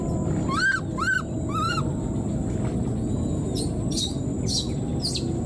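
Newborn baby monkey calling for its mother: three short arched cries in quick succession about half a second in, then a run of five or so thin, high, falling chirps near the end, over steady background noise.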